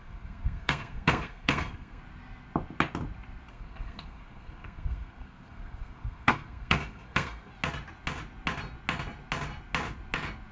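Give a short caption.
Hammer driving nails into wooden slats to join the corners of a nail-studded doormat-weaving frame: a few single blows early.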